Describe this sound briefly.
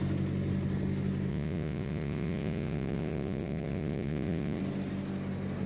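A 1939 Ford 9N tractor's four-cylinder flathead engine idling steadily.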